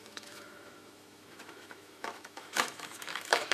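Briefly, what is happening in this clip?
Clear plastic model-train packaging being opened and handled.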